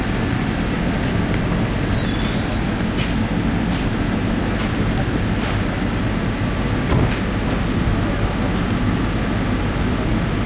collab-20220510 Benzinera Cars Humans Nice Simple
Urban Ambience Recording in collab with La Guineueta High School, Barcelona, April-May 2022. Using a Zoom H-1 Recorder.
Simple, Humans, Nice